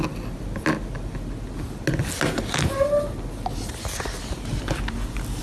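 Handling noise from a Realme C35 smartphone: a few sharp clicks and taps as it is tapped and moved, the two loudest close together about two and a half seconds in.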